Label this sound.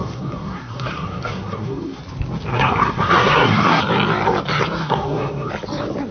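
puppies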